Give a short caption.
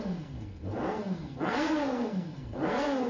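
Kawasaki Z900's 948cc inline-four revved in place, about seven quick throttle blips that each rise in pitch and fall back to idle. It breathes through a slip-on exhaust with the catalytic converter deleted.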